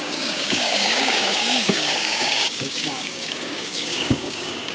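Garden-hose spray nozzle spraying water over plucked chicken carcasses, a steady hiss that is loudest for the first two and a half seconds and then eases. A few light knocks sound through it.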